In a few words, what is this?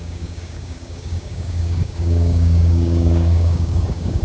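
engine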